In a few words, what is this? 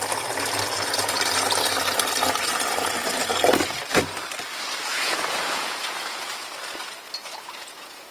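pouring water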